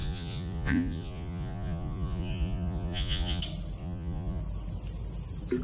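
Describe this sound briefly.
Insects chirring in a steady high-pitched chorus, with a few spells of louder rustling and a couple of sharp clicks from handling a plastic bag and bottle.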